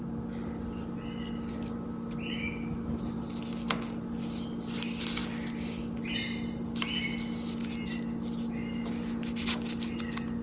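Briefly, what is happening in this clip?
Small clicks and taps of a clock mainspring barrel and a fine oiler being handled during oiling, over a steady low hum.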